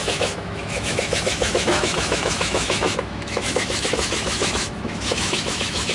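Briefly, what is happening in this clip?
Daikon radish being grated on a metal grater.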